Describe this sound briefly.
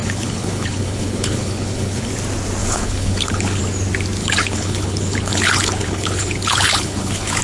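Lake water lapping and splashing in small, irregular splashes, over a steady low hum.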